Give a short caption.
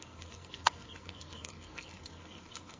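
A young Australian kelpie gnawing and chewing on lamb spareribs: scattered crunches and clicks of teeth on meat and bone.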